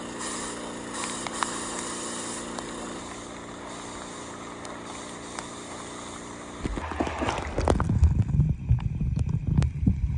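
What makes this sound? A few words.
underwater water noise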